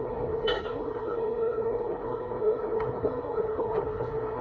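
Lifeboat davit winch running steadily as it hoists the lifeboat, a constant loud mechanical hum with a fixed tone. A brief high squeak about a second in.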